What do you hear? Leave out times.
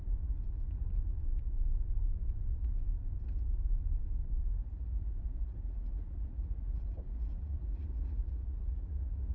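Steady low rumble of a Troller 4x4 being driven slowly on town streets, heard from inside the cabin.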